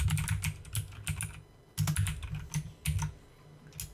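Typing on a computer keyboard: quick runs of keystrokes that stop about three seconds in, then a single click near the end.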